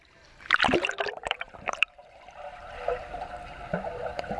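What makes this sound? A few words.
water splash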